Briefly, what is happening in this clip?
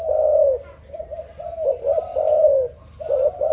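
Spotted dove cooing: low coo phrases repeated one after another with short breaks. A few faint high chirps sound here and there.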